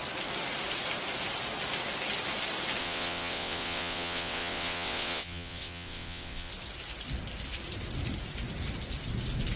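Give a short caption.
Steady rain falling, an even hiss.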